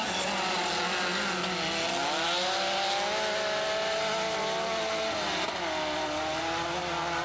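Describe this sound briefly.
Engines of several autocross cars racing hard on a dirt track, loud throughout, their pitch rising and falling as the drivers accelerate, change gear and lift for the bends.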